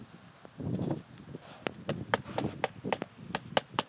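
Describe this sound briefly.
Wooden bee package being shaken over an open hive to dump the bees onto the frames.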